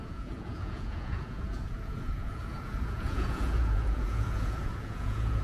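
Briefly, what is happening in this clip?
A motor vehicle running close by on a street.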